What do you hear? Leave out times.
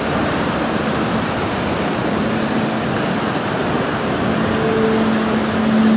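Steady rushing of sea surf and wind on the microphone.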